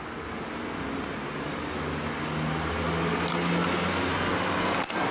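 Steady low rumble and hiss with a faint hum, and a single sharp click about five seconds in.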